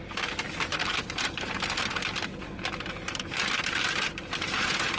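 Paper takeout bag crinkling and rustling as it is handled close to the microphone, a dense run of crackles.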